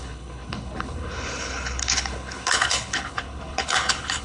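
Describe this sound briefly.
Sharp plastic clicks and small knocks as two AA cells are pushed and snapped into the battery compartment of a plastic wireless doorbell receiver, with the casing handled between them.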